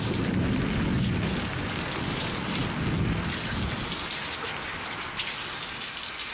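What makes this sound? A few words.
water tap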